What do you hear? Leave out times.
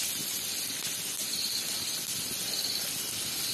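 Food frying in hot fat in a pan.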